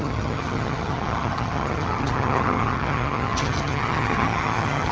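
Road traffic: cars driving past on the street, a steady rushing of tyres and engines that swells a little about two seconds in as a car comes nearer.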